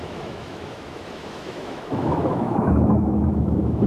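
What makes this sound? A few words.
rumble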